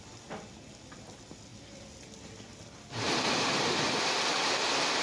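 Shallow mountain river rushing over rocks, a loud steady rush that cuts in suddenly about three seconds in. Before it, quiet dining-room sound with a faint click about half a second in.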